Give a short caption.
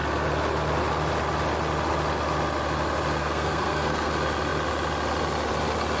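Old Farmall tractor's engine running steadily at low revs while the tractor pulls slowly forward. There is a deep, even hum.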